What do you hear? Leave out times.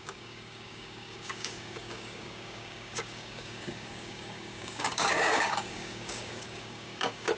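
Plastic back cover of a Dell OptiPlex 9020 all-in-one being pried at its seam with a pry tool: scattered sharp clicks and about four short scraping, creaking bursts as the cover is levered and flexed without coming free.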